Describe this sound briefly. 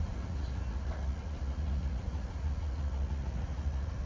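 Heavy diesel engines running steadily: a Cat 320 excavator and a dump truck pulling away.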